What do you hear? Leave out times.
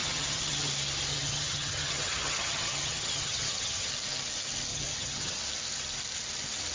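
Beef burger patties sizzling on a hot flat-top griddle.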